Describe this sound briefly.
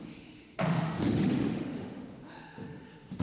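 A class of children doing backward judo breakfalls (ushiro ukemi) together on judo mats.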